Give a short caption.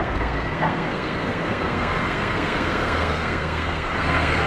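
A motor vehicle's engine running close by in street traffic, a low steady hum over the city street's background noise.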